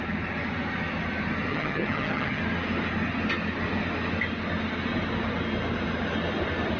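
Hino 500 hook-lift truck's diesel engine running loud and steady as it drives the hydraulic arm tipping a loaded rubbish container.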